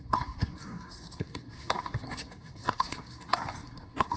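Pickleball rally: paddles striking a hard plastic pickleball with sharp hollow pocks, about five loud hits roughly a second apart, with fainter taps of bounces and shoes on the hard court between them.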